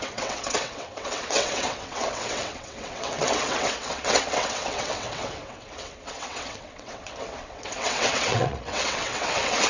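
A bag of spicy chicken-flavoured chips being handled and opened: irregular crinkling and rustling of the packaging.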